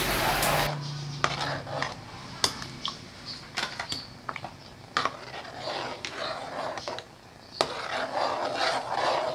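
Ladle knocking and scraping against a metal cooking pot as a thick stew is stirred: a scatter of sharp, uneven clicks and knocks.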